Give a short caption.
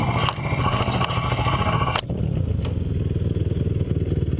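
Yamaha Raptor 700 quad's single-cylinder engine running through a rollover in sand, with clattering knocks and scraping as the machine and rider tumble.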